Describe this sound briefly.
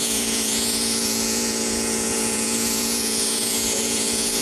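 Gravity-feed paint spray gun hissing steadily as it sprays a car.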